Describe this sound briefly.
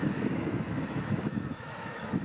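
Airbus A320-214's CFM56-5B turbofan engines at taxi thrust.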